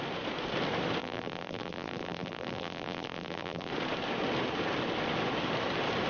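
Steady rain falling on wet alpine heath and scrub, an even hiss.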